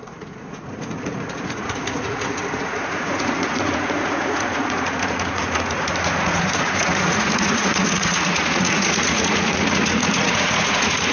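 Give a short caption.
HO-scale model train, an SNCF CC 72000 diesel locomotive hauling coaches, running along the layout's track.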